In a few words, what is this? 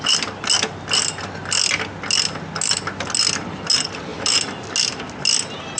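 ratchet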